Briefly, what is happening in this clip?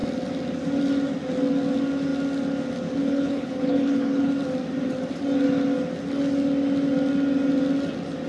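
Tugboat diesel engine running steadily under load while pushing a barge, a loud low drone whose pitch wavers slightly.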